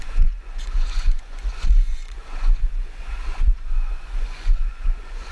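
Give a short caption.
Shallow river water rushing and sloshing around the angler, with irregular low rumbling thumps on the action-camera microphone.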